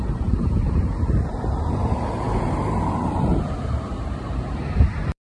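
Road traffic noise, with a vehicle passing in a swell between about one and a half and four seconds in, over a low rumble of wind on the microphone. The sound cuts off abruptly a little after five seconds.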